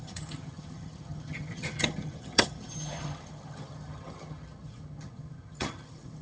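Mitsubishi Elept elevator doors sliding, with a sharp clack about two seconds in and a few lighter knocks, over a steady low hum.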